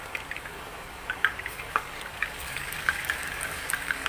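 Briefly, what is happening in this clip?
A kitchen knife striking packets of roasted peanuts on a plastic cutting board to crush the nuts inside, in quick runs of sharp taps with short pauses between.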